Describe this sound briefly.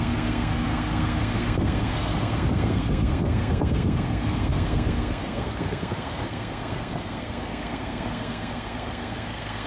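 Dynapac single-drum road roller running as it drives over earth subgrade, a steady low machine hum with irregular heavier rumbles.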